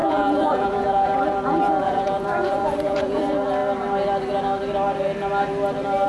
Unnamed Road, Markala, Mali - Turbo Quran 3
Turbo Qur'an 3 All together now...
Ségou, Mali, 13 January, 17:49